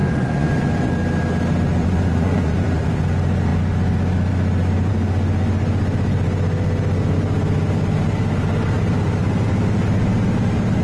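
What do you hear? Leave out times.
Cummins diesel engine of a KiHa 75 railcar running under way, heard inside the car over steady wheel-on-rail rolling noise.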